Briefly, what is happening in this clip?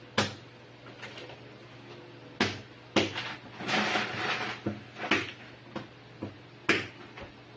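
A kitchen knife chopping crab on a plastic cutting board.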